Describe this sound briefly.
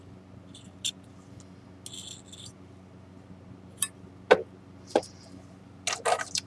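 Spatulas tapping and scraping on a glass plate as a paste of shin urushi and flour is mixed: scattered faint clicks and short scrapes.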